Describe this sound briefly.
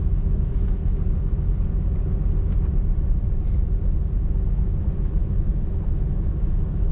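Pickup truck driving on a wet dirt road, heard from inside the cab: a steady low rumble of engine and tyres, with a few faint ticks.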